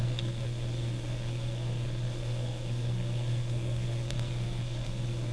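A steady, unchanging low hum, with a faint tick or two about four and a half seconds in.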